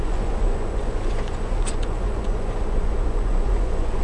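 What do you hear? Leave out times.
Inside a moving car's cabin: a steady engine and road rumble with the heater fan blowing.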